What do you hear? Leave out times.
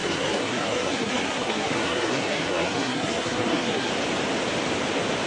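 Steady rushing of river water, an even, unbroken noise with no change in level.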